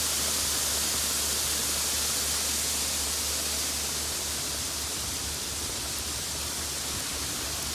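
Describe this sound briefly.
Soybeans pouring in a steady stream from a hopper-bottom trailer into a grain auger's hopper, making a continuous rushing hiss, over the steady low drone of the tractor that drives the auger.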